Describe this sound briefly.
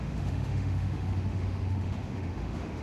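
Steady low rumble of a slow freight train of tank cars rolling past, mixed with road traffic.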